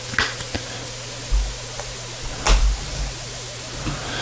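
Trading cards handled on a playmat by hand: a sharp click about half a second in and another near three seconds, with soft low thumps in between.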